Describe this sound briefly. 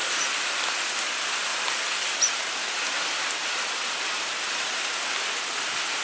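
Steady rain falling, an even hiss.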